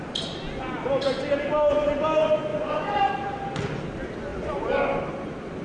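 A basketball bounced a few times on a hardwood gym floor, each knock ringing briefly in the hall. Faint distant voices call out in the gym, one of them a drawn-out call about two seconds in.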